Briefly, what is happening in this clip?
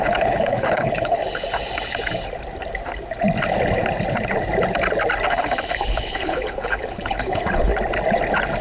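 Scuba diver breathing through a regulator underwater.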